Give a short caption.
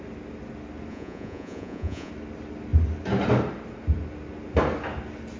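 A few scattered metal knocks and clanks of tools and parts being handled.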